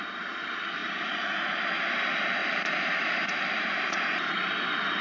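RCA Victor tube black-and-white portable TV's speaker hissing steady, loud static from an untuned channel as the channel selector is turned, with a few faint ticks through it.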